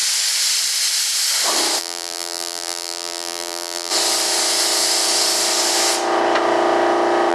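Compressed air hissing loudly from a leaking air hose. About one and a half seconds in, an air compressor's motor starts and runs with a steady hum. The hiss cuts off about three-quarters of the way through while the compressor keeps running.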